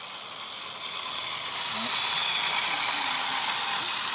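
A small clockwork toy locomotive running along garden railway track. Its wound spring motor and wheels make a steady whirring hiss that grows louder over the first couple of seconds as it comes close.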